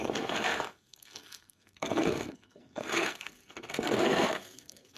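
Metal shovel blade scraping and scooping gravel and dirt out of a concrete gutter, in about five rough scrapes roughly a second apart.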